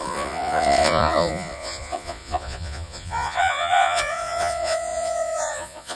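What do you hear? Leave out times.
Roosters crowing: three crows in a row.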